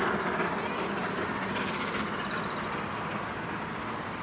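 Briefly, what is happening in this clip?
LNER K4 three-cylinder 2-6-0 steam locomotive working uphill with a train, approaching steadily.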